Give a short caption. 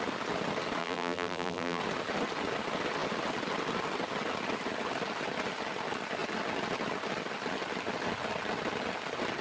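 Heavy rain pouring steadily, a loud, dense hiss of falling drops.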